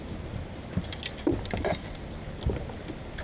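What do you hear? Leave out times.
A few short, sharp knocks and clatters of fishing gear on the deck of a bass boat.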